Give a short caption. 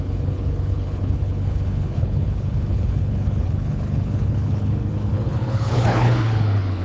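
1960 Alfa Romeo Giulietta Sprint Veloce's twin-cam four-cylinder engine pulling steadily under load, heard from inside the cabin.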